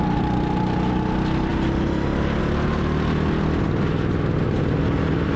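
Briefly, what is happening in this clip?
A go-kart engine runs continuously under load, its pitch falling and rising as the kart slows for corners and accelerates out of them.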